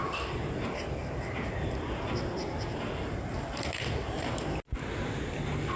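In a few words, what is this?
paper handling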